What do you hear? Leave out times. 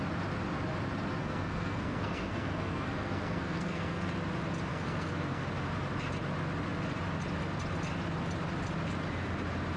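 Cat D6H Series II crawler dozer's six-cylinder diesel (Cat 3306) running steadily under load as the blade pushes a pile of dirt and rock.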